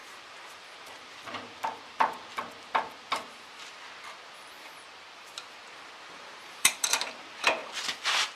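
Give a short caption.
A wrench working on steel bolts: irregular sharp metal clicks and clinks, singly and in short clusters, as the two bolts holding a planter's fertilizer hopper are undone.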